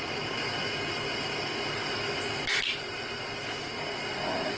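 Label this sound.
tin can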